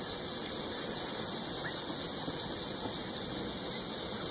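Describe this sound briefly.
Steady, high-pitched insect chorus with a fine, rapid pulse, unchanging throughout.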